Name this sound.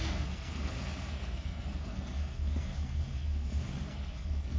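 truck engine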